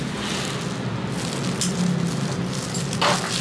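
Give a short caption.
Clear plastic gloves crinkling and rustling as hands work wet hair.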